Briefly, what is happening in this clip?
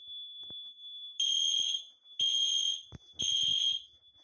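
EST Genesis weatherproof horn sounding a high-pitched fire alarm evacuation signal in the temporal-three pattern.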